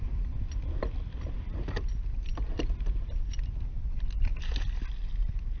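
Wind rumbling on the microphone and water sloshing against a plastic kayak hull, with scattered sharp clicks and clinks of gear being handled on the kayak.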